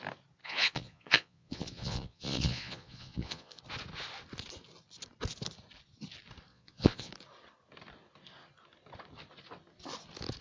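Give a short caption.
Plastic toy train track and toy trains being handled on carpet: scattered clicks, knocks and scraping, with short rustling bursts.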